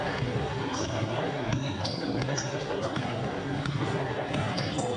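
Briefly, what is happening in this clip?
A basketball being dribbled and bouncing on a hardwood gym floor during play.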